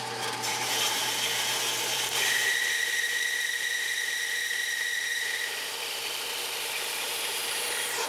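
Horizontal metal-cutting band saw running and sawing through a bar of 1095 high-carbon spring steel: a steady motor hum under the rasp of the blade, with a ringing note that rises out of the cut for a few seconds midway. It stops with a sharp click near the end.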